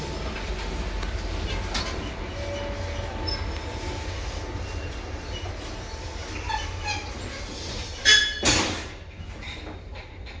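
Steady low rumble of the metro station around the open lift car. A little over three-quarters of the way through, the lift's stainless steel sliding doors shut with a loud clunk.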